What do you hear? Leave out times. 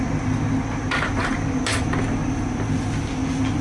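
Steady low hum of a lit gas stove burner heating an oiled frying pan.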